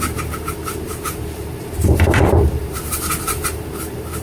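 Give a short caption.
Watercolour brush stroking and scrubbing across paper in repeated short, scratchy passes. A few dull knocks come in between.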